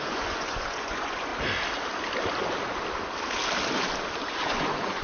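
River water rushing and splashing steadily, with a few louder surges of splashing.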